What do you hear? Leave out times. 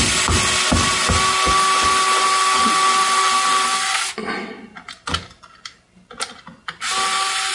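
Small electric screwdriver running with a steady whine as it backs out Phillips screws from a laptop's internal frame, with a few sharp clicks as the bit engages.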